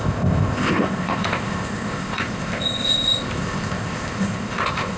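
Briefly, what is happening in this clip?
Scattered metal clinks and clanks of bolts, hand tools and sheet-metal covers being handled while an RT140 diesel engine is taken apart, over a steady low hum.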